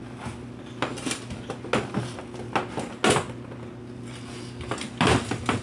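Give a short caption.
Folding saucer chair's metal frame knocking and clattering on a wooden floor as a toddler drags it along, in irregular clacks with scraping between them.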